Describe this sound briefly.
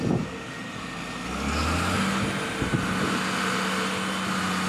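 Fendt 936 Vario tractor's six-cylinder diesel engine working hard under load, pulling a six-furrow Lemken Juwel 8 reversible mounted plough, with the rush of soil pouring off the plough bodies.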